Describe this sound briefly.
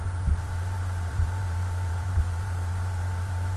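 Steady low electrical hum in the recording.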